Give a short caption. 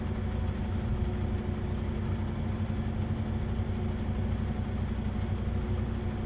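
Heavy diesel truck engine running steadily at idle, a continuous drone that does not change in pitch.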